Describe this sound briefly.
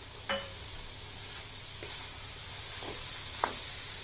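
Potato and masala frying in oil in a kadai, sizzling steadily as sprouted mixed beans are tipped in and stirred. A metal ladle knocks and scrapes against the pan a handful of times.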